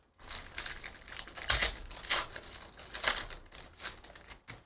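Panini Donruss Basketball card pack wrappers being torn open and crumpled: dense crinkling for about four seconds, then one short crinkle near the end.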